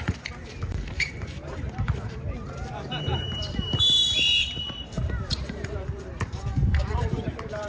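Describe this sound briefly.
A basketball bouncing repeatedly on an outdoor hard court during a game.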